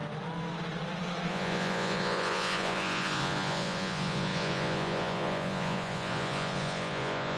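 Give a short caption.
A field of dirt-track stock cars racing around the oval, their engines revving and droning together.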